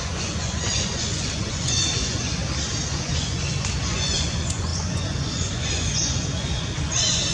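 Birds chirping in short repeated high calls over a steady low background rumble.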